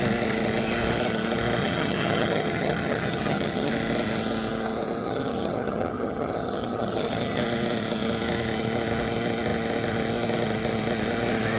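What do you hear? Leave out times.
Nitro glow engine of a Serpent Cobra 1/8-scale RC buggy idling steadily.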